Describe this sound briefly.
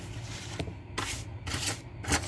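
Banknotes rustling and crinkling as they are handled and spread out on a table, in irregular short bursts over a steady low hum.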